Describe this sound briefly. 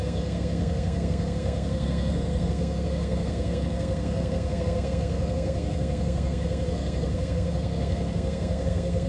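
Fishing boat's engine running steadily: an even low drone with a few faint steady whines above it.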